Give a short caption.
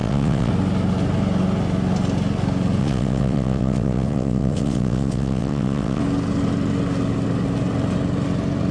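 Self-propelled walk-behind petrol lawn mower with a Honda four-stroke single-cylinder engine, running steadily while cutting grass.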